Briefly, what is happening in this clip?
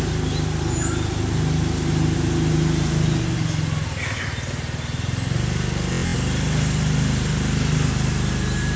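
Small songbirds chirping.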